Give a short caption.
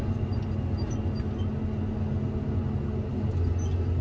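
Diesel engine of a Tigercat 234 knuckleboom log loader running steadily at working speed, a constant low hum.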